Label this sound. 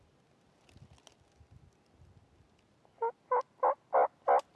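turkey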